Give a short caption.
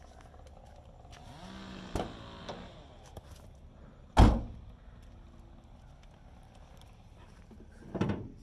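A series of sharp thunks from a 1992 Nissan Figaro's body panels being shut.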